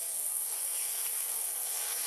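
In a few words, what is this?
hiss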